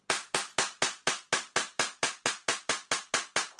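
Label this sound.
airsoft pistol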